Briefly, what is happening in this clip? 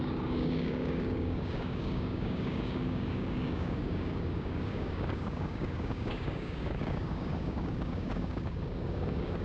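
Fountain 47 powerboat's three 1350 hp engines running at speed.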